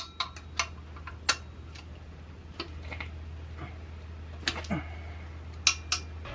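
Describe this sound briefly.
Sharp metallic clicks and clinks of a socket wrench working exhaust manifold nuts loose on a Nissan SR20DET engine, in small irregular clusters of two or three.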